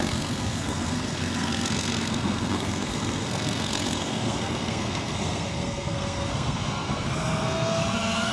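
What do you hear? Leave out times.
P-51D Mustang's Packard Merlin V-12 engine running as the fighter taxis, a steady heavy drone.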